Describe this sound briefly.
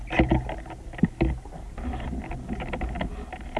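Muffled underwater noise picked up by a camera in its waterproof housing as a spearfisher swims.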